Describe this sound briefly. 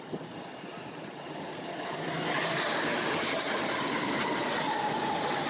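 Delhi Metro train passing close by at speed.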